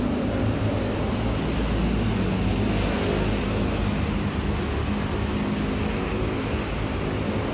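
City street traffic: a steady rumble of motor vehicles with engines running close by.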